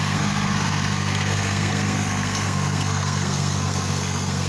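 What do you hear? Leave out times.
Yanmar 1610 three-cylinder diesel tractor engine running steadily under load as it pulls a wheel hay rake, growing louder as it approaches.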